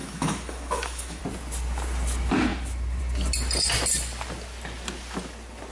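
Metal wrenches clinking and tapping against a snowmobile's steering tie rod and jam nuts as the ski alignment is adjusted by hand, with a sharp knock about two and a half seconds in and a run of bright clinks around four seconds. A steady low hum runs underneath.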